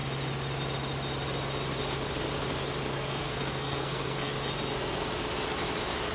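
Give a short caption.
Robinson R44 helicopter in flight, heard inside the cabin: the steady drone of the rotor and six-cylinder Lycoming piston engine.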